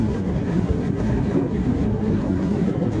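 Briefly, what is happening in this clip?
Steady road noise of a car cruising at highway speed, heard from inside the cabin: a low rumble of tyres and engine with a steady low hum.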